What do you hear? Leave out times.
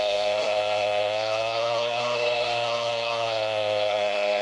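Gas chainsaw running at full throttle, cutting through the trunk of a fallen tree, its pitch wavering slightly as it works through the wood.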